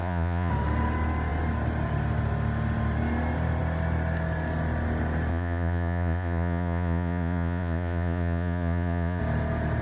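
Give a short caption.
Engine of a side-by-side off-road vehicle running steadily while under way.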